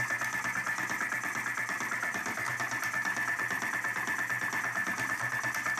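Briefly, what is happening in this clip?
Top-O-Matic electric hopper-fed cigarette-tube filling machine running as it fills tubes: its small 12-volt motor gives a steady whine over a low hum, with a fast, even rattle of the feed mechanism.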